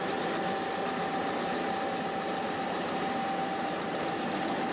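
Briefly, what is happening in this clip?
Diesel engine of a Godwin CD500M Dri-Prime mining dewatering pump set running at a steady speed, with a steady whine over the engine noise.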